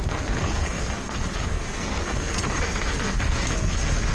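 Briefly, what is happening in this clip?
Wind buffeting the camera microphone on a mountain bike descending a dirt singletrack, a steady low rumble, with the tyres rolling over dirt and small rattles and ticks from the bike.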